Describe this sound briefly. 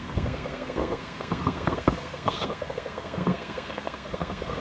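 Rapid, even mechanical ticking with scattered clicks and knocks.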